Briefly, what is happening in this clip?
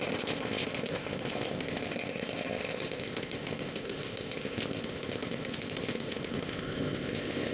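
Trials motorcycle engines running at low, uneven revs as the bikes pick their way down a rocky slope.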